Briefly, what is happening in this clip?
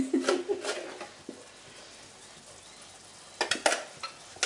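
Kitchenware clattering: scattered sharp clinks and knocks of metal containers and utensils against a frying pan.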